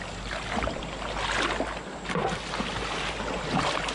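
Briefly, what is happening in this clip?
Water sloshing and splashing as people wade through a shallow, rocky stream, with irregular sharper splashes here and there over the stream's steady flow.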